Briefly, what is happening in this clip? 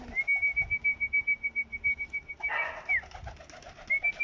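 Domestic fancy pigeons cooing in low, rolling calls.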